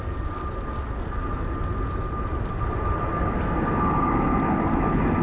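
Jet engines of a Japan Airlines Boeing twinjet climbing out after takeoff: a steady whine over a rumble that swells louder through the last few seconds as the plane comes nearer.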